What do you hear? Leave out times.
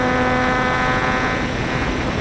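Electric motor and propeller of a ParkZone Stinson Reliant RC plane running in flight, heard from a camera on the plane: a steady buzzing whine that wavers slightly in pitch, over a rush of noise.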